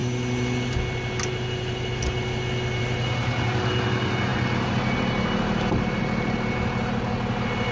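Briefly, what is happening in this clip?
Freightliner truck engine idling steadily with the PTO engaged to drive the leveling system's hydraulic pump: a steady drone with a faint higher whine.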